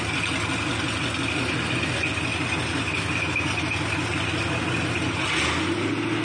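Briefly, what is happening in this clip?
1974 Chevy C10 pickup engine running at idle through open headers, with a steady pulsing exhaust note.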